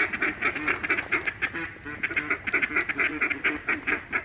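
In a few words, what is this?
ducks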